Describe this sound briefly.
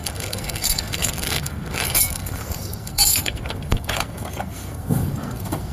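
Small metallic clicks and clinks of a 6 mm Allen wrench working the wedge bolt of a bicycle's quill stem in the head tube, with a few sharper clicks scattered through.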